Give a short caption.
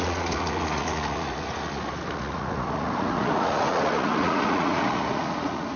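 Overhead-wire electric streetcar running along its track.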